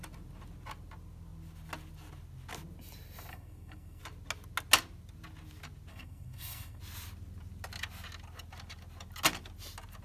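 A plastic pry tool worked along the seam of a Dell Inspiron 3558 laptop's bottom case, making scattered clicks and snaps as the case's plastic clips come unlatched. The sharpest snaps come about halfway through and again near the end.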